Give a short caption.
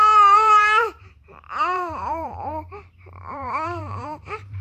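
Young infant fussing and crying in four wavering bouts of short rising-and-falling wails.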